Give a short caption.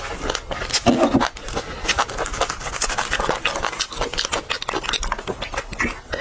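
Close-miked eating sounds from marrow bones in chili oil: sucking and chewing the marrow, with many wet mouth clicks and smacks and a metal spoon scraping marrow out of the bone.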